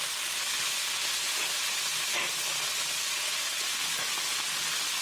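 Diced onions sizzling in hot olive oil in a wok: a steady, even frying hiss.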